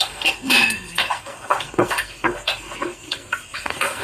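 Steel kitchen bowls clinking and knocking as they are handled and set down, with a string of irregular sharp taps.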